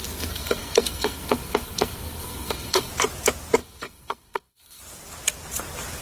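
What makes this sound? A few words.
wooden cup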